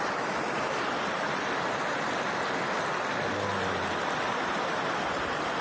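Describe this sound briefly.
Steady rush of running water from a stream, an even hiss with no breaks.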